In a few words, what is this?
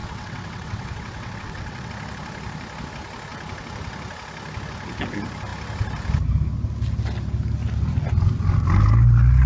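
4WD engine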